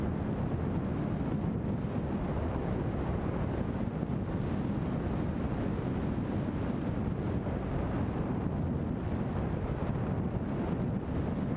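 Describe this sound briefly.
Steady wind rush buffeting an action camera's microphone as a skier runs fast down a groomed slope.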